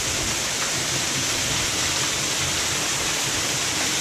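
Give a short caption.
Steady rush of water from a small stream running among limestone boulders.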